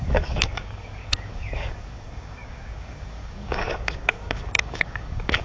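Handheld camera handling noise. A low rumble comes first, then sharp clicks and taps from fingers on the camera body. The clicks come in a quick run over the last two seconds.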